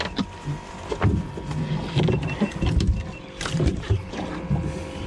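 Wind rumble on the microphone and irregular thuds and knocks on a fibreglass boat deck as a freshly landed blue runner is handled, over a faint steady hum.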